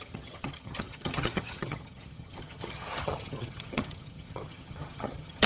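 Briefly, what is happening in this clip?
Battle gunfire: scattered small shots and clatter.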